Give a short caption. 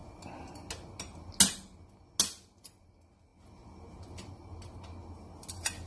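Cleaver cutting crab legs off on a wooden chopping board: a few sharp clicks and knocks of blade and shell.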